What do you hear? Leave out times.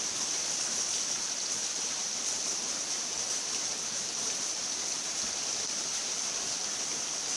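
Steady rain: an even, unbroken hiss with scattered faint ticks of drops.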